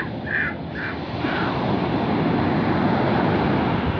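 Surf breaking and washing up a sandy beach, swelling through the middle. Over the first second and a half, four short harsh calls that grow fainter.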